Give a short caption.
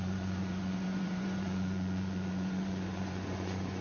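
Kubota DC70 combine harvester's diesel engine running steadily under load as the tracked machine cuts rice through soft, sticky mud, a low hum with a faint high whine that comes and goes.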